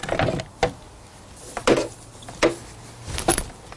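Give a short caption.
A few separate clicks and knocks from a plunge track saw being handled on its aluminium guide rail.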